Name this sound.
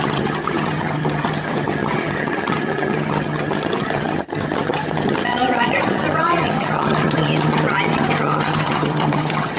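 horse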